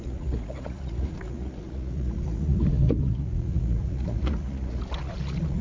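Wind noise on the microphone and water lapping against a bass boat's hull, with scattered small knocks and splashes and a faint steady hum.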